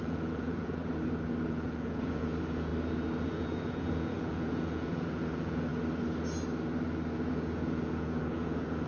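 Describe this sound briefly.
A steady, loud droning hum made of several constant low tones that never changes pitch or level.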